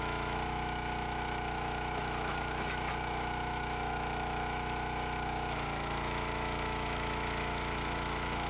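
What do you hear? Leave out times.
Small gas engine of a 25-ton log splitter running steadily while its hydraulic wedge splits firewood rounds.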